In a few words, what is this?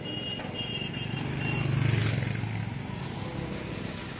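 traffic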